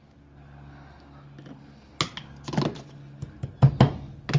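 Hammer tapping a pin into a disc brake caliper, with metal clicks and knocks. The knocks start about two seconds in and are loudest near the end, over a steady low hum.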